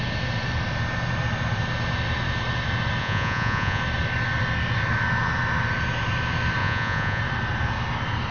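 Heat gun running steadily, its fan blowing with a whining tone over a low hum, drying water off wet-sanded clear coat. The whine shifts a little in pitch around the middle.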